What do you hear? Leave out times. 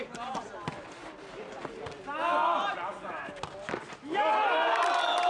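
A nohejbal rally: the ball is struck with feet and head and lands with separate sharp thuds.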